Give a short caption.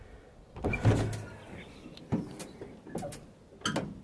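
Ford Transit van door being unlatched and swung open: a scatter of short clicks and knocks.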